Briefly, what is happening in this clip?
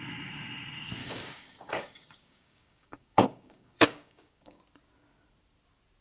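Handling of the Agfa Isolette III's disassembled metal rangefinder assembly on a wooden board: a soft rustle, a light knock.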